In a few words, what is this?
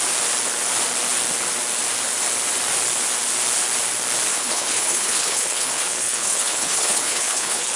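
ultrasonic cleaner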